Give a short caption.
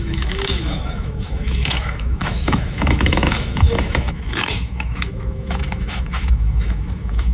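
Paper journal crafting: stickers peeled from their backing with metal tweezers and pressed onto a paper page, giving irregular light taps, scratches and paper rustling.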